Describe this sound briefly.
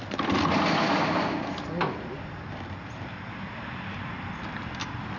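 Kick-starting a KTM 300 two-stroke dirt bike that does not fire.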